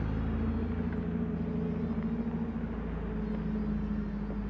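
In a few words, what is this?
car exhaust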